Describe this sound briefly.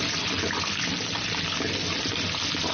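Green chillies and curry leaves sizzling and crackling in hot sesame oil in a kadai, with many small pops, stirred with a steel ladle.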